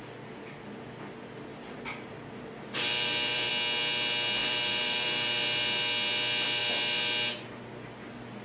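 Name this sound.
buzz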